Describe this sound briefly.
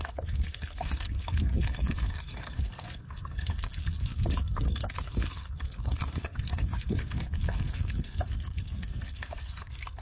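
Muddy water trickling and pouring out between broken bricks into a puddle, steady and splashy, with an uneven low rumble underneath that swells and fades.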